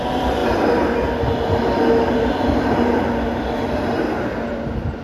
Soundscapes > Urban
ratikka6 copy
tram, vehicle